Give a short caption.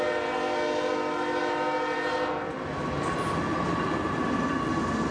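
Loaded freight train of tank cars rolling past, wheels clicking over the rail joints, while a diesel locomotive horn sounds the long-long-short-long grade-crossing signal.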